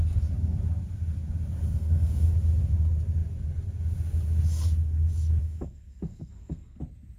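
Steady low rumble inside a moving gondola cabin running along its cable. About six seconds in the rumble drops away, leaving a few soft low thumps.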